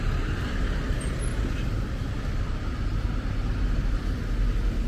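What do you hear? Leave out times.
Road traffic.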